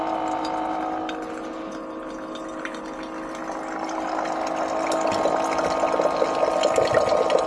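Tap water running into a collapsible electric kettle, filling it, over the steady hum of the camper's water pump; the sound grows louder as the kettle fills and cuts off abruptly near the end when the tap is shut.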